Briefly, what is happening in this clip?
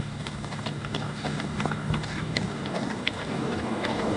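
Siberian husky puppy lapping water from a plastic bowl in a rapid, continuous run of wet laps and splashes, with water from a garden hose running into the bowl.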